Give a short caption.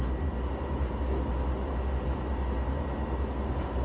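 Osaka Metro 24 series subway train with Hitachi IGBT inverter control running at speed, heard from inside the car.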